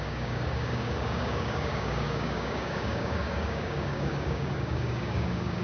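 Steady low rumble and hiss of background noise with no distinct events, like distant traffic or a running machine.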